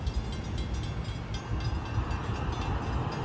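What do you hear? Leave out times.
Diesel freight locomotive approaching, its engine rumble getting gradually louder.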